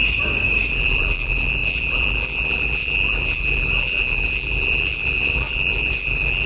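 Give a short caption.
Crickets chirping in chorus: one steady, unbroken high trill with a faster, evenly pulsing chirp layered above it.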